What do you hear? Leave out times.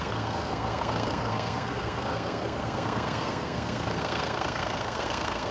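Helicopter hovering and circling low overhead, its rotor and engine making a steady drone.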